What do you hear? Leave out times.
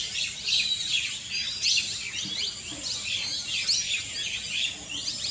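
Wild birds chirping in a dense, continuous chorus of short high chirps. A steady high insect-like whine runs underneath.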